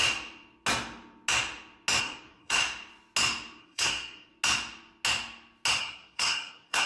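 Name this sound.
hammer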